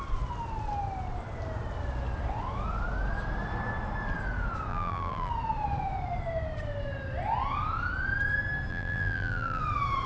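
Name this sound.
siren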